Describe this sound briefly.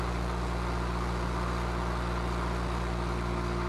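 Mazda MX-5's four-cylinder engine and stock exhaust, cruising.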